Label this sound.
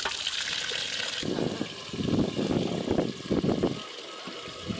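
water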